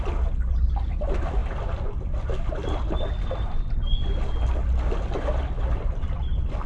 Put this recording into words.
Mallard sparring and mating. I like the near and distant sounds and the movement of focus left and right. MixPre 6 II with 2 Sennheiser MKH 8020 on a table top 1 metre from the edge of the water.